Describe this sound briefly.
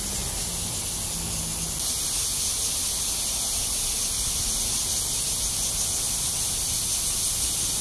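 Cicadas singing in a dense, steady chorus, a continuous shrill high-pitched hiss.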